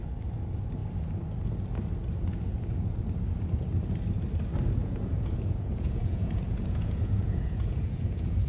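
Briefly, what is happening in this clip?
Deep, steady rumble that slowly builds in loudness, the film's sound-design ambience for the catacomb tunnel, with a few faint knocks.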